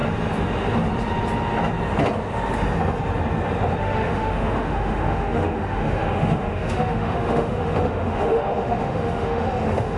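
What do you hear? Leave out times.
Kintetsu 22000 series electric motor car running at a steady speed, heard from inside the car: a loud, steady rumble of wheels on rail with a constant whine from the traction motors and gears, and a few short clicks from rail joints.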